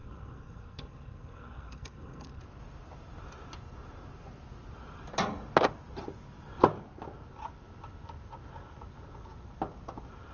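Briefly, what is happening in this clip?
Scattered small metal clinks and taps of a perforated steel plumbing strap and a screwdriver against an air-conditioner condenser's sheet-metal cabinet as a run capacitor is strapped in place.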